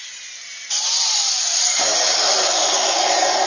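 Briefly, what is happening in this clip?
Angle grinder cutting a zigzag crown pattern into a metal tube clamped in a vise.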